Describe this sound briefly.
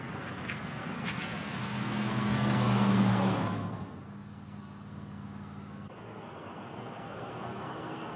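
Car engines and road noise at speed.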